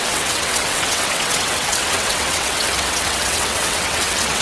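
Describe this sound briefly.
Steady rain falling, with a dense spray of small drop splashes on a wet surface.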